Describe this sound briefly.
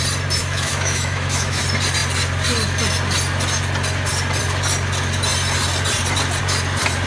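Small crawler bulldozer's diesel engine running steadily, with its steel tracks clanking, growing gradually louder as it approaches.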